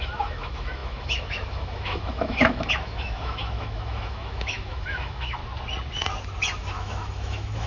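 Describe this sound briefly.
Muscovy ducks giving a few short calls.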